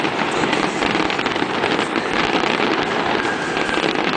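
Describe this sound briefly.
Fireworks display: aerial shells bursting in a dense, continuous run of overlapping bangs and crackles.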